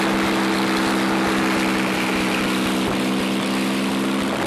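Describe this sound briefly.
Spitfire replica's piston engine running up on the ground with its cowling off and the propeller turning.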